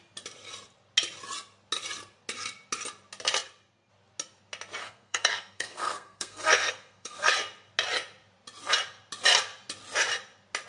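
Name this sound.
ladle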